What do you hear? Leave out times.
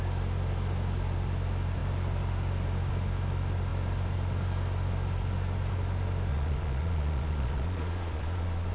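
Steady low drone with an even hiss over it, unchanging in pitch and level.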